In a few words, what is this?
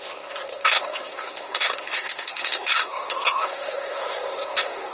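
thickness planer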